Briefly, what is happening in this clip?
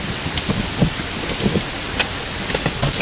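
Irregular small clicks and taps of a long precision screwdriver working screws out of a plastic Bluetooth speaker's case, with hands shifting the case on the bench.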